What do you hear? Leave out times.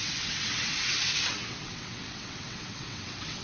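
CNC plasma cutter's torch cutting steel plate: a loud, steady hiss of the plasma arc.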